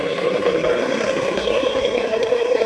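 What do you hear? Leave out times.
Electric drive and pump motors of scale RC construction machines whining steadily. The pitch steps down and back up a few times as the machines work.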